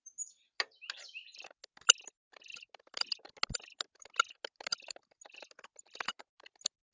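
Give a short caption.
Small birds chirping in quick repeated series, mixed with many irregular sharp clicks and knocks, the loudest sounds here.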